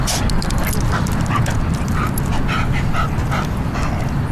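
Korean Jindo dogs panting in quick short breaths, about three or four a second, as they walk on leashes, with a few sharp light clicks in the first second.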